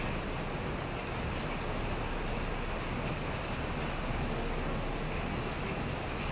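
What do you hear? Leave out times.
Steady, even din of a factory workshop with its machinery running.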